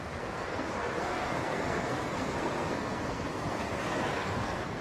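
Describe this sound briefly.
Surf washing and breaking over shoreline rocks in a steady rush, with wind buffeting the microphone.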